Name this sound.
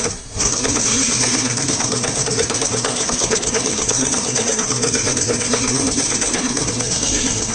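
sewing machine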